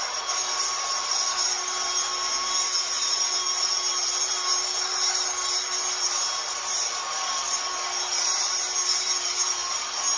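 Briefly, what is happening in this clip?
Electric angle grinder running steadily as it grinds a concrete floor to strip old carpet glue.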